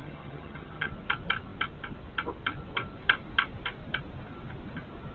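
A hedgehog crunching dry biscuits from a dish: a quick run of crisp, sharp crunches about four a second for some three seconds, then a pause and two more crunches near the end.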